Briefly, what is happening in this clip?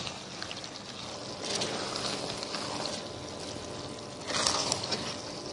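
Silicone spatula stirring and tossing macaroni in a black kadhai, with a handful of louder scrapes against the pan over a steady low sizzle of the food frying.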